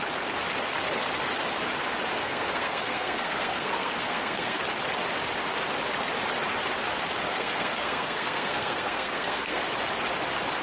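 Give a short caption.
Steady rushing of running water, an even hiss with no pauses.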